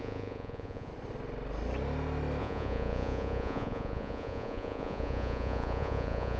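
BMW G310 GS single-cylinder motorcycle engine, ticking over at first, then pulling away about a second in, with the revs rising and dropping through the gears before it settles into steady running.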